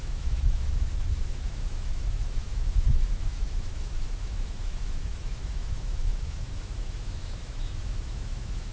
stodby, inside cornfield
inside a cornfield - the silence of the surrounding - some wind moves in the field, birds passing by// notice: no car motor sounds
international sound scapes - social ambiences and topographic field recordings